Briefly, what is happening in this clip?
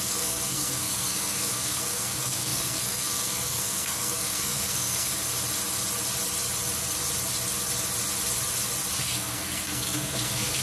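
Kitchen faucet running in a steady stream into a stainless steel sink, the water splashing over a plastic colander of seitan dough being rinsed by hand.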